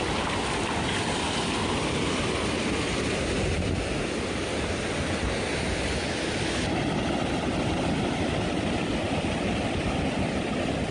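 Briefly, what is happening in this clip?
Ocean surf breaking and washing up a beach, steady throughout, with wind rumbling on the microphone.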